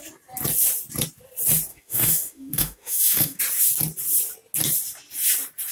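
Scissors cutting through folded printed fabric: a regular run of crisp snips, nearly two a second, as the blades close stroke after stroke along a curved cutting line.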